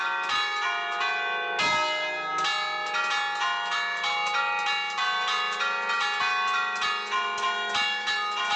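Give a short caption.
Several church bells ringing close up in their belfry, struck in a fast, continuous run of overlapping strokes at different pitches.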